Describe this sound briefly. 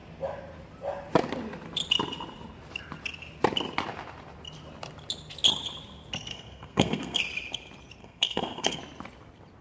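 Tennis rally on a hard court.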